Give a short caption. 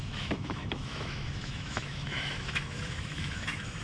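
Water lapping against a plastic kayak hull, with scattered light clicks and knocks over a steady low rumble.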